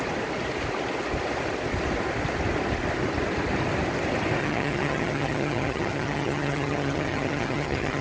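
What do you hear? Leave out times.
Small waves washing over rocks and sand in the shallows: a steady rush of surf with a low, uneven rumble underneath.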